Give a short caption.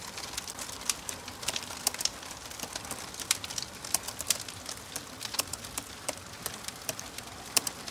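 Keyboard typing in uneven runs of soft clicks, mixed with the irregular pops and steady hiss of a crackling fire.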